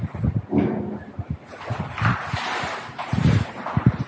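Footsteps of high-heeled shoes on a tiled floor, a run of uneven knocks.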